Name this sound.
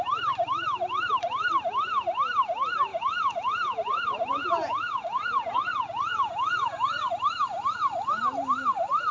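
siren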